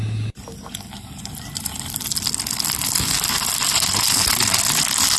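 Puris frying in hot oil in a kadai, sizzling with small crackles and growing louder from about two seconds in. A steady low hum cuts off about half a second in.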